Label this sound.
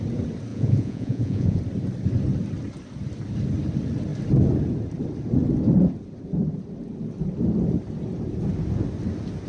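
thunder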